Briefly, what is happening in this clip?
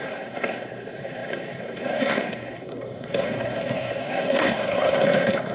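A 1/8-scale RC rock crawler's 550-size electric motor and geared drivetrain whirring in uneven bursts as it is driven over rock, with its tyres scraping on the stone.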